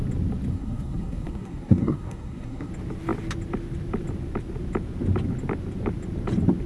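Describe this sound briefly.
Car cabin noise while driving on a snowy, slushy road.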